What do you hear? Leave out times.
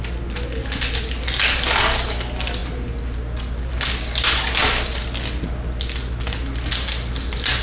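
Foil 2021-22 Upper Deck Artifacts hockey card packs being opened and the cards shuffled by hand, giving irregular sharp crinkles and rustles, over a steady low hum.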